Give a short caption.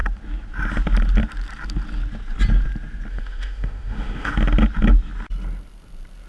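Long-handled snow shovel scraping and pushing packed snow off an outhouse roof.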